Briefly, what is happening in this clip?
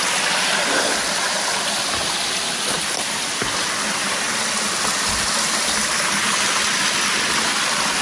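Creek water rushing over rocks and into pools.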